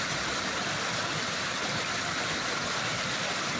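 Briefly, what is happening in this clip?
Shallow water running over stone steps: a faint, steady, even rush.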